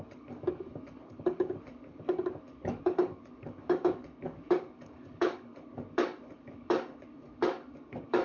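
Hydraulic shop press being pumped in steady strokes, a sharp click about every three-quarters of a second, as it presses a new bearing onto a rear differential carrier. A steady low hum runs underneath.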